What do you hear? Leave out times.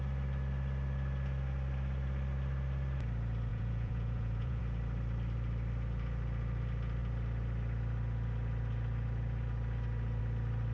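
Kioti compact tractor's diesel engine running steadily.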